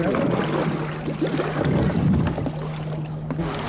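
Ambience aboard a boat on a lake: a steady low hum, with water and wind noise and faint voices in the background.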